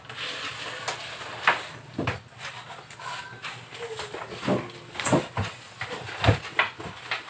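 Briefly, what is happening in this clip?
Irregular knocks, taps and clicks of people moving about and handling things in a small room.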